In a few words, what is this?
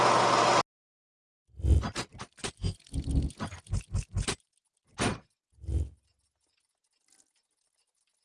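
milling machine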